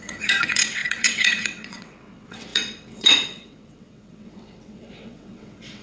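Metal serving spoon clinking against the salad bowl: a quick run of small clinks about half a second in, then two sharper strikes around two and a half seconds in, the second one the loudest.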